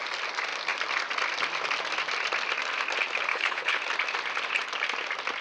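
A crowd of schoolchildren clapping their hands in loud, steady applause.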